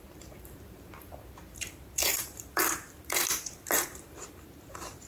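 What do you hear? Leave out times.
Mouth-close chewing of raw yellow bell pepper strips, crisp and crunchy.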